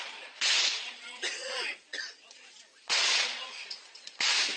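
Four handgun shots, each a sharp crack with a short echoing tail under the range's roof, the first right at the start, then about half a second in, about two and a half seconds in and near the end.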